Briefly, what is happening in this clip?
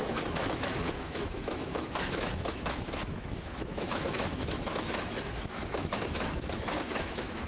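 Freight train of loaded grain hopper wagons rolling past close by, steel wheels clattering and clicking on the rails in a loud, steady rumble.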